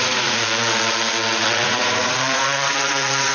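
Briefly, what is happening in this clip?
Agricultural crop-spraying drone's propellers running close overhead: a loud, steady buzz of many stacked tones whose pitch wavers gently up and down as the rotors change speed.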